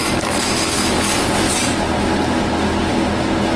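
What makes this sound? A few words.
hand tools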